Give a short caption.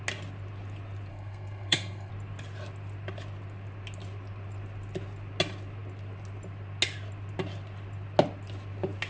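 A spoon stirring raw chicken through a thick yogurt-and-cream marinade on a plate: wet squishing with about a dozen irregular clicks of the spoon against the plate. A steady low hum runs underneath.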